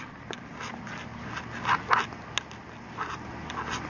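Rustling and soft clicks from a handheld camera being moved about, over a low steady rumble, with a short burst of rustling about two seconds in.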